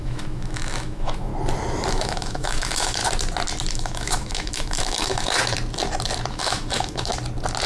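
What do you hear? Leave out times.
Foil trading-card packs, 2020 Donruss football, crinkling as they are handled, with scattered crackles and taps as the cardboard box is opened.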